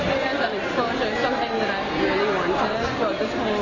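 Speech only: a young woman talking, over the chatter of a crowd behind her.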